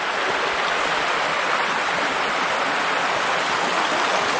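River water rushing steadily over its bed.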